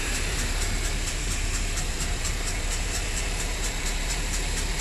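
A large engine idling steadily: a deep, unbroken drone.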